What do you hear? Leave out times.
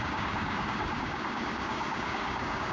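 Shantui crawler bulldozer working: its diesel engine runs steadily under load while the steel tracks clatter as it pushes soil.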